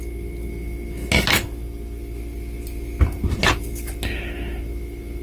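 Steel scissors clacking down onto a wooden workbench about a second in, then a few lighter clicks from handling the small wire fence panel. A faint steady hum runs underneath.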